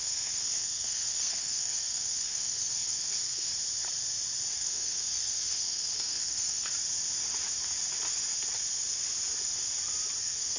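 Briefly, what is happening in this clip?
Macaques rummaging through rubbish bags and husks.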